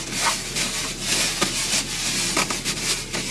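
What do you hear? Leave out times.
Takeout bag being handled and opened, rustling continuously with many short crinkles.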